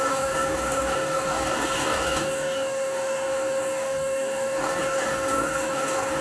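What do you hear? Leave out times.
USAC350-Peri peristaltic dispenser pump running steadily with a constant whine while it pumps water into a jar.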